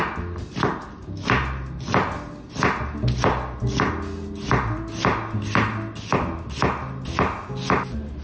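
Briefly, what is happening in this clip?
Chef's knife slicing onion, potato and carrot on a bamboo cutting board.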